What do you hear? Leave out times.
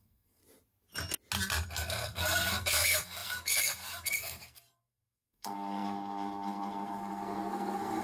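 A hand saw cutting through a thin aluminium plate clamped in a vise, in two spells of fast scraping strokes.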